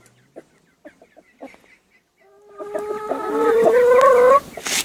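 Flock of chickens clucking softly in short notes, then about two and a half seconds in a loud, drawn-out chicken call that rises slightly in pitch and lasts about two seconds. A short noisy burst follows near the end.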